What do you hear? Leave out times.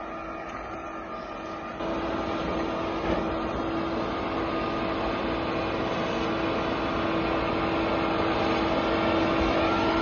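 A motor grader's diesel engine running steadily and getting louder as the machine approaches.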